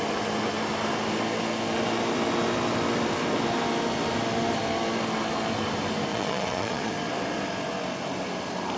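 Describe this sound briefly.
Cruiser motorcycle engine running at a steady cruising speed, holding one even tone, with wind rushing over the bike-mounted microphone.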